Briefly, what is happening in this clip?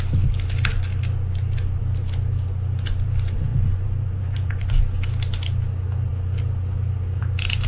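Screws being worked out of a fishing reel's side plate with a screwdriver: scattered light metal clicks and small scrapes of tool and parts.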